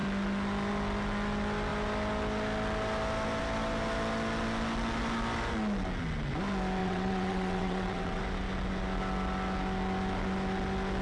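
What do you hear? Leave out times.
Onboard sound of a 1987 Honda CRX Si race car's four-cylinder engine at full throttle, with road and wind noise underneath.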